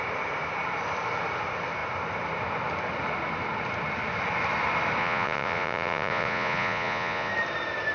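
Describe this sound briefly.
Boeing 767-300F freighter's jet engines in reverse thrust on the landing roll on a wet runway.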